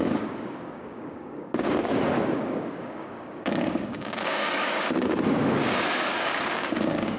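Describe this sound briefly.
Professional fireworks display: a dense barrage of rapid, overlapping bangs and crackle.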